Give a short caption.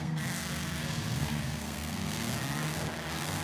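Several four-cylinder demolition derby cars revving hard at the same time, their engine notes rising and falling over one another.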